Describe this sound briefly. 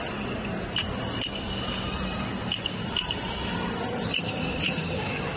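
Sharp short clicks over faint stadium background noise.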